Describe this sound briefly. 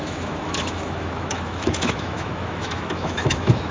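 Spotted dove cooing, a low hooting call.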